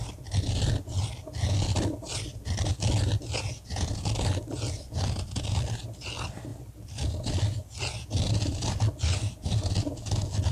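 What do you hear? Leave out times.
A knife cutting and scraping into a block of pressed powder, which crunches and crumbles into loose powder. A couple of single crunches come first.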